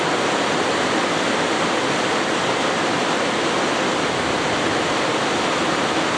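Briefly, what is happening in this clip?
Waterfall cascading over rock ledges into a plunge pool: a steady, unbroken rush of falling water.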